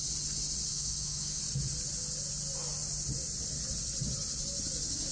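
Chorus of cicadas: a dense, steady high-pitched buzz that holds level without pause.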